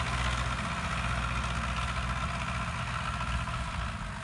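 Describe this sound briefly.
Belarus MTZ-820 tractor's four-cylinder diesel engine running steadily under load as the tractor works through wet mud.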